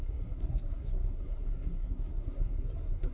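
Steady low rumble of a car driving, heard from inside the cabin, with a few faint knocks.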